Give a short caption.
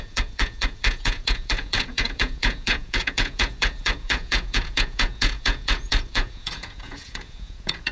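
Runs of quick, sharp metallic taps on aluminium roofing sheet: a few short runs.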